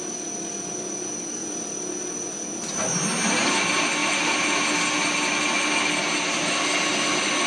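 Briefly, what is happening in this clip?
Angeli AV-TZ vertical rotary wire coiler running, a steady mechanical whir with a high whine as it winds thin wire into a coil.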